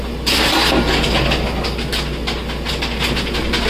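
Plastic spice packet crinkling and rustling as it is handled and spooned from, with a brief rustle about half a second in followed by light scattered clicks.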